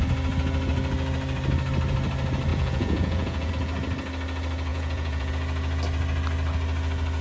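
Autocar front-loader garbage truck's diesel engine idling steadily. About three to four seconds in, its note changes and settles lower. There are a few light knocks in the first half.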